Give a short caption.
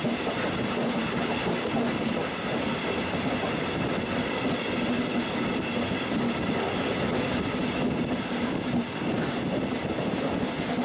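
Passenger train running on the rails, heard from an open window of the train itself: a steady rumble of wheels on track with a continual clickety-clack of rail joints and points.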